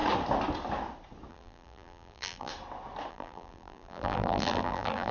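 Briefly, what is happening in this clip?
Hand pallet jack rattling and clanking as a pallet loaded with stacked firewood is jacked up and rolled.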